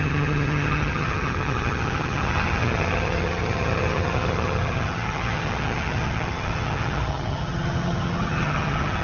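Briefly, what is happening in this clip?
International Harvester 100E crawler loader's engine running steadily while the machine is driven.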